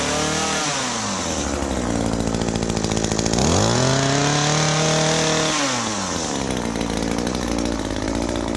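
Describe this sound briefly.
ECHO PAS2620 two-stroke power head driving an articulating hedge trimmer attachment through a hedge.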